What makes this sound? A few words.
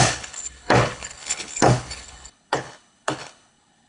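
chopping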